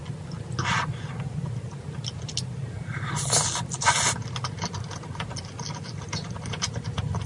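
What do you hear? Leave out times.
Eating sounds: a spoon scraping and clinking against a small ceramic bowl of saucy tteokbokki, with chewing in between.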